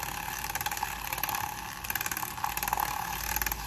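Handheld battery-powered milk frother running in a glass, whisking matcha powder into hot water with a steady buzzing whir.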